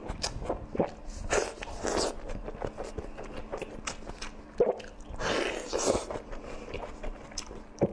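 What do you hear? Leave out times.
Bites and chewing of a sauce-glazed ring sausage.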